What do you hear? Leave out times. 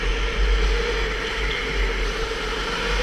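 Electric go-kart motor whining.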